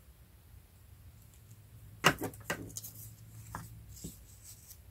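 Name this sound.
paper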